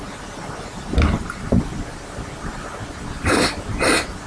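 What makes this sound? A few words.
breathing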